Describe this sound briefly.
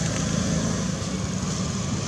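Road traffic.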